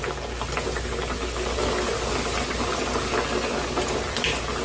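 Breaded chicken breasts shallow-frying in hot oil in a pan: a steady sizzle full of small crackles and spatters, with one louder pop near the end.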